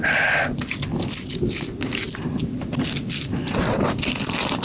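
Close-miked food handling: fingers scooping and squeezing a handful of spiced rice from a platter, making many small wet clicks and crackles that grow denser near the end.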